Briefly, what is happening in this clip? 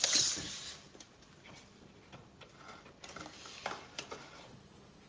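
Steel tape measure being pulled out and handled.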